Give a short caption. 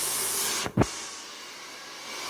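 Hand-held hair dryer blowing steadily while long hair is blow-dried with a brush.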